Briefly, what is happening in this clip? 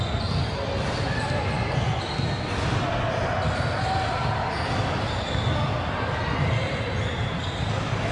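Basketball bouncing on a hardwood gym court amid players' and spectators' voices, all echoing in a large hall.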